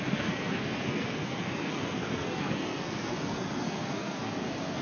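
Fast-flowing flash-flood water rushing in a steady, heavy wash of noise.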